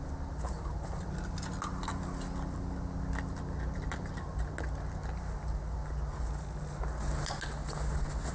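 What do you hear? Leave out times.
A steady low hum with a handful of short, sharp clicks scattered through it.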